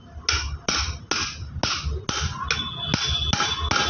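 About a dozen steady hammer blows on a steel pipe slipped over the piston rod of a Maruti Swift front shock absorber, driving the rod seal down into the strut body. The later blows ring metallically.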